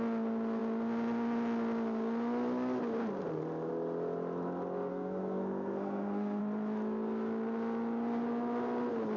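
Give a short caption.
Small race car's engine heard from inside the cabin, pulling hard uphill. The pitch climbs slowly.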